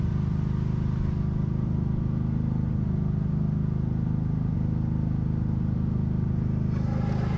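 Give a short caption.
Compressed air blasting flush solvent back through a bulldozer's air-conditioning lines.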